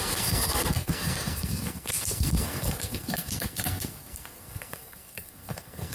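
Metal knob of a locked wooden door being rattled and turned: a run of sharp clicks and dull thumps, busiest from about one and a half to three and a half seconds in, as the latch holds and the door won't open.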